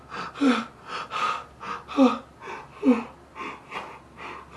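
A young man sobbing: ragged, gasping breaths about every half second, broken by a few short rising cries.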